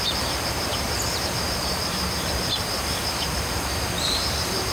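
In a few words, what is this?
insects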